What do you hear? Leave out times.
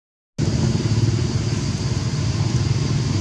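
Steady low background rumble with a thin high hiss over it.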